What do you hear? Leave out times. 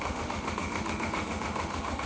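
A single sharp click.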